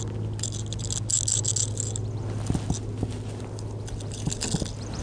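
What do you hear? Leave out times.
Close handling noise from unhooking a small fish and fiddling with the lure.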